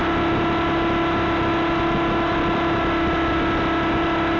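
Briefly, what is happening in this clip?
The nitro glow engine and rotors of a Hirobo Sceadu EVO .30 radio-controlled helicopter, heard from a camera mounted on the helicopter itself. It runs very loud at a steady pitch.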